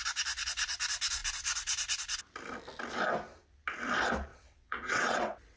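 A brass faucet part is hand-sanded with 400-grit sandpaper. First come quick back-and-forth strokes, several a second. Then, from about two and a half seconds in, there are three slower, louder rubbing strokes.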